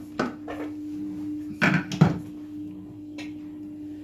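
Plastic lid of a Thermomix TM6 mixing bowl being set on and clicked into place: a few sharp knocks, the loudest two close together about two seconds in, over a steady low hum.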